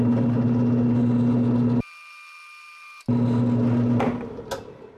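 Benchtop mill-drill running with a steady electric-motor hum while a center drill cuts into steel square tube, at a slow spindle speed. The hum breaks off for about a second after two seconds, returns, then dies away near the end with a few clicks.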